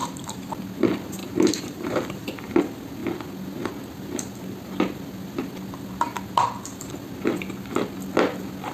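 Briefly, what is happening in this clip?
A chunk of Ural black edible clay being bitten and chewed.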